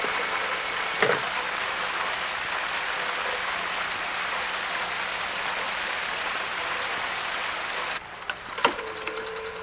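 A steady, even hiss like rain that stops abruptly near the end, with a sharp click about one and a half seconds in and another just after the hiss stops.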